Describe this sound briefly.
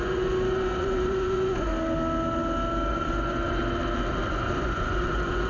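Thunder Roadster race car's engine running hard at high revs, heard from the open cockpit under wind and road rumble.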